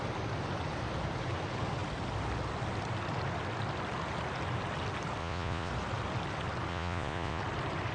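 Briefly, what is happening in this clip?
Shallow river water rushing steadily over a small weir and across a pebble bed, heard close to the water.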